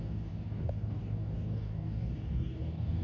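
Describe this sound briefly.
Diesel locomotive engine of a BNSF train running in the distance.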